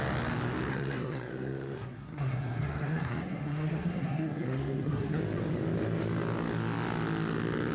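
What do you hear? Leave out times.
Several small pit bike engines revving at once, their pitch rising and falling over and over as the riders open and close the throttle through the turns.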